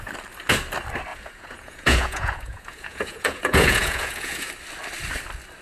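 About five sharp bangs and knocks from a small Hicom lorry, irregularly spaced, the loudest about two and nearly four seconds in; one of them is the lorry's cab door being slammed shut.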